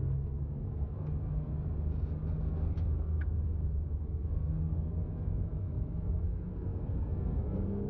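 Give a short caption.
Porsche 911's flat-six engine heard from inside the cabin while driven hard on track.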